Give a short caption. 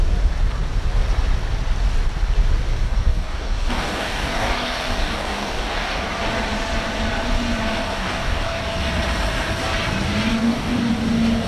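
Wind buffeting the microphone over rushing water and the wake of a fast outboard boat.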